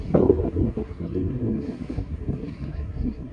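Wind buffeting the microphone in uneven gusts, a low rough rumble that is strongest about half a second in.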